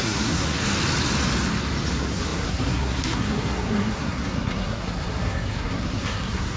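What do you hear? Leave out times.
Street traffic: the engines of jeepneys, trucks and motorcycles running in a busy lane.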